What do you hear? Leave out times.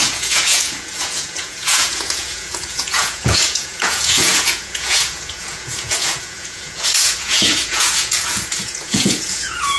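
Kittens scampering and tussling on a tile floor: scattered light knocks, scuffles and scrapes of paws and bodies.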